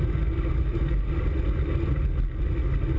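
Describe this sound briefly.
Steady wind rumble on the microphone of a camera mounted on a moving road bike's handlebars, mixed with tyre and road noise.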